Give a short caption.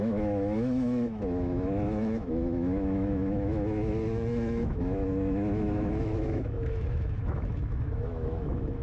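Dirt bike engine running hard, its pitch rising and falling as the rider works the throttle and shifts gears.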